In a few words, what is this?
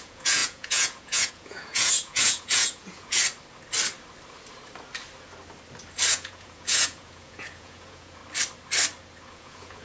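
spray can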